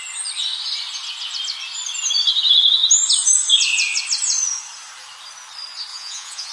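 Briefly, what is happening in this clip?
Birdsong.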